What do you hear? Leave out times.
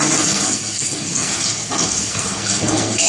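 Wooden spatula stirring and scraping food around a metal wok, in irregular strokes.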